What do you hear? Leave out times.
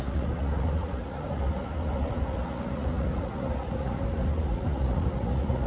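Norfolk Southern freight train approaching.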